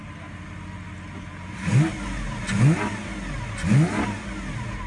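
Lamborghini Aventador SV's V12 idling in neutral, then revved in three short, sharp throttle blips about a second apart, each rising quickly and dropping back to idle. Heard from inside the cabin.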